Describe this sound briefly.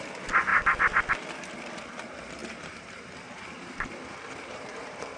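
Recorded steam-engine chuffing from an HO-scale Thomas locomotive's built-in sound unit.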